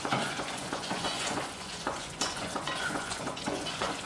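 Black slotted spatula stirring thick paneer-and-pea curry gravy in a pot in repeated strokes, with the gravy sizzling as it cooks over the flame.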